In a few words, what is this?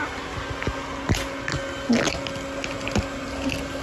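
cat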